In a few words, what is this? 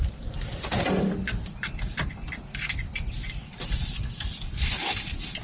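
hand tools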